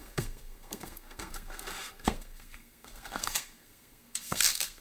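A cardboard Panini Encased hobby box being handled and its lid lifted off, with soft rustling and scraping of the cardboard. A few light knocks are spread through it, the sharpest a little past two seconds in.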